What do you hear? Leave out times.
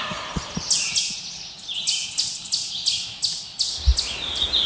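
Spring woodland dawn chorus: many songbirds singing short, high phrases.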